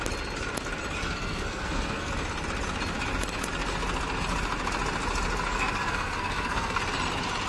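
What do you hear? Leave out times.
Massey Ferguson 1035 tractor's diesel engine running steadily under load as it pulls a trolley full of soil.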